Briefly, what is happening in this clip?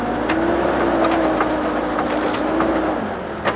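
Diesel engines of heavy construction machinery, a backhoe loader among them, running steadily, with the engine note changing pitch a few times.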